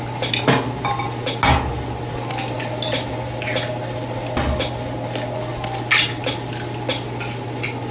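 Kitchen handling sounds: scattered clinks and knocks of a bowl, utensils and ingredient packets being handled while mixing up a batter of eggs and flour, the sharpest knock about one and a half seconds in, over a steady low hum.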